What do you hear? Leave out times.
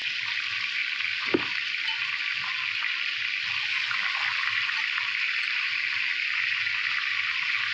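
Fish pieces frying in hot oil in a wok.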